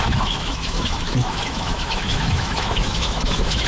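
Water poured from a plastic bucket into a 1966 Ford F350's radiator, splashing and trickling into the filler neck, with a few dull thumps. The radiator is leaking: it is losing more than is being put in.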